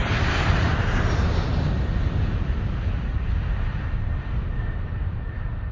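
Small electric R/C airplane flying past: a rushing swell about half a second in that slowly fades, with a faint thin motor tone, over low wind rumble on the microphone.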